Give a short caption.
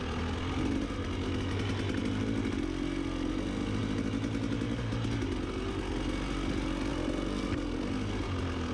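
Off-road motorcycle engine running along a trail, its pitch rising and falling as the throttle is opened and closed.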